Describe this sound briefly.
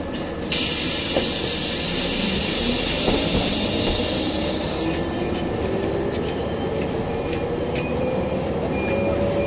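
Scania OmniLink city bus heard from inside the cabin, pulling away from a stop.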